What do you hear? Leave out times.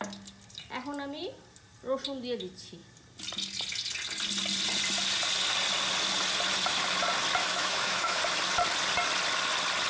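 Peeled garlic cloves frying in a large aluminium pot of hot oil with dried red chillies.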